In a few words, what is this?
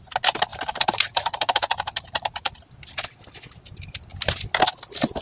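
metal parts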